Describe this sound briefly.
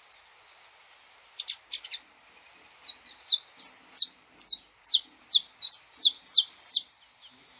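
Saffron finch (canário-da-terra) singing.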